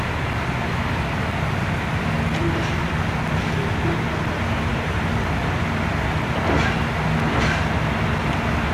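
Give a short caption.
KiHa 183 series diesel multiple unit drawing slowly into a station, its diesel engines running with a steady low rumble that grows gradually louder as the train nears.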